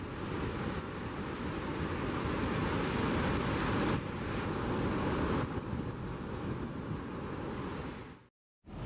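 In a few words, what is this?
waterfall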